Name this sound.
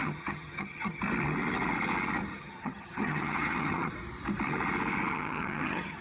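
toy truck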